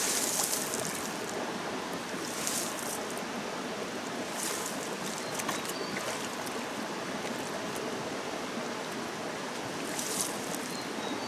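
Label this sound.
water splashing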